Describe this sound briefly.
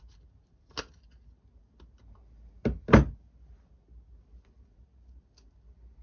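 Sharp clicks and knocks of a plastic soap dispenser housing and metal pliers being handled while its battery is fitted back inside.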